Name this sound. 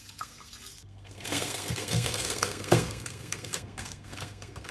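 water tap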